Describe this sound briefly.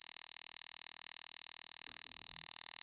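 40 Hz tone for gamma-frequency sound therapy.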